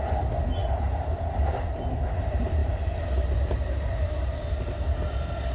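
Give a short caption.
Cabin running noise of a JR Chuo Line Rapid commuter train (E233 series EMU) under way: a deep steady rumble under a whine from the electric traction motors whose pitch drops slightly, with a few clicks from the wheels over rail joints.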